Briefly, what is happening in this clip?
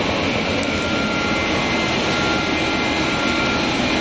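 Double-twist wire bunching machine (1000 type) running at speed.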